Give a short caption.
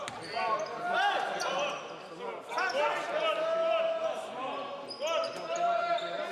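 Basketball game play in a large gym: the ball bouncing on the hardwood court, with players and benches calling out throughout.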